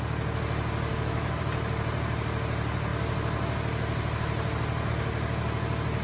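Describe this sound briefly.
Car scrap baler's hydraulic grab crane at work, its power unit running with a steady drone.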